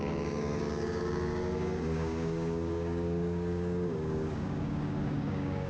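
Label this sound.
motorcycle engine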